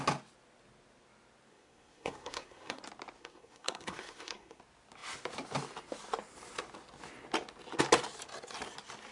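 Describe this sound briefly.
Clear plastic packaging of a Logitech G400 mouse being handled and pried open: crinkling and crackling in uneven bursts, with many sharp clicks.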